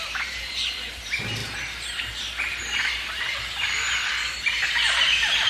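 Many birds chirping at once, a chorus of short falling calls that grows denser about four and a half seconds in.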